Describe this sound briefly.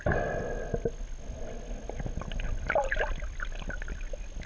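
Underwater sound heard through a GoPro's waterproof housing: a scuba diver breathing through the regulator.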